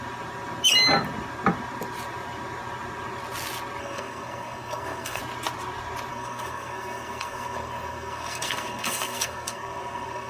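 Heat press opened after a timed press: one sharp metallic clack about a second in, then a smaller knock, over a faint steady high hum. A few light clicks follow near the end.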